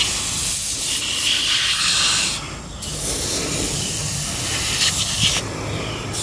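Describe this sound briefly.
Aerosol can of foaming oven cleaner spraying in long hissing bursts.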